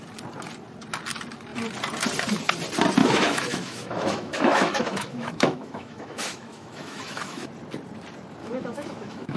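Kitchen handling noise: irregular rustling and light clicks as gloved hands move paper-wrapped sandwiches in paper liners and pick fruit from a plastic tub.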